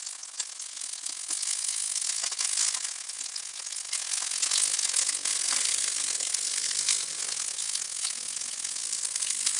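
Beaten egg frying in hot oil in a wok: a dense crackling sizzle that grows louder about a second in and then holds steady.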